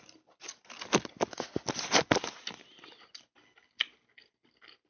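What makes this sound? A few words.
wrapper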